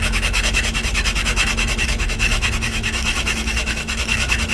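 Whole nutmeg being grated on a small stainless-steel rasp nutmeg grater, in quick, even scraping strokes at about seven a second.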